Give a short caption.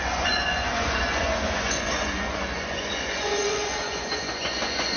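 Railroad crossing bells ring steadily while an MBTA commuter rail train passes.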